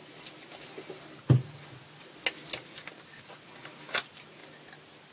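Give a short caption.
Scattered light clicks and taps from plastic epoxy bottles being handled, capped and set down on a workbench.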